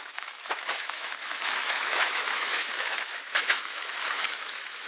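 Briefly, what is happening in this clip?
Plastic moisture-barrier sheeting crinkling and rustling continuously as a person crawls over it hauling a bag of gravel, with a few sharper crackles.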